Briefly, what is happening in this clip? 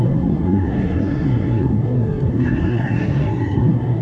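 Steady cabin noise of a Boeing 787 airliner on approach.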